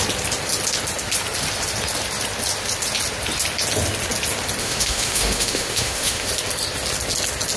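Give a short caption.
Steady rain falling, with a dense, close patter of individual drops striking.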